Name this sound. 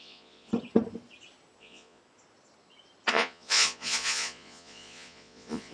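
metal parts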